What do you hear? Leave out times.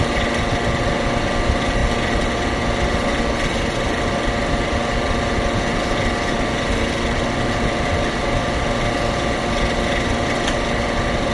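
Steady vehicle drone, even and unchanging, with several constant hums running through it.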